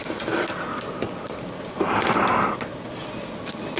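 Pry tool working under a tablet battery held down by adhesive: scattered small clicks and taps, a short scraping rub about two seconds in, and a sharper click near the end.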